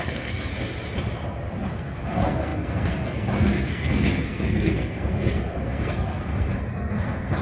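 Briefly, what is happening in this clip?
Freight train cars rolling past at close range: a steady low rumble with irregular wheel clatter over the rail joints.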